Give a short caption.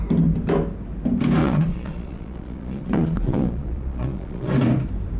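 Papers and a clipboard being handled on a wooden desk.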